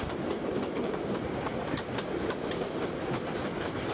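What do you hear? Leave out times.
Heritage steam train running along the line, heard from a carriage: a steady rumble of wheels on the rails with a constant stream of sharp clicks and clatter from the track.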